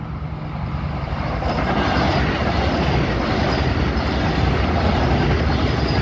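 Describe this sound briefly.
Vande Bharat Express electric train set running past on the line.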